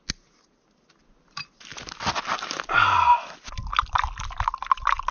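A spoon stirring coffee in a small metal camp pot, scraping and ringing against the pot in quick repeated strokes. Before it comes a short noisy rustle, and a single sharp click sounds near the start.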